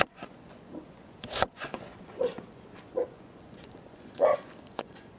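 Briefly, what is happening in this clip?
Kitchen knife cutting raw potatoes on a wooden cutting board: irregular sharp knocks of the blade hitting the board.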